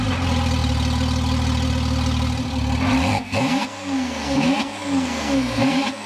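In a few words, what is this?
car engine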